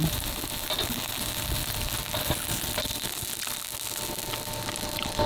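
Beef sizzling in hot fat, with a steady crackle of small spitting pops.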